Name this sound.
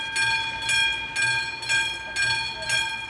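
crossing bell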